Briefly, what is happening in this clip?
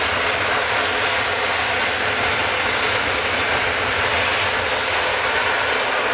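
The twin rear-mounted General Electric CF34 turbofans of a Bombardier CRJ-900ER running as the jet heads down the runway for takeoff: a steady jet whine and rushing noise.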